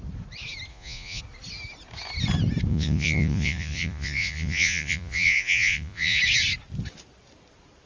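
A bird calling repeatedly in short, high calls, about a dozen of them over six seconds. Under the calls is a low rumble of wind buffeting the microphone, heaviest in the second half, which cuts off near the end.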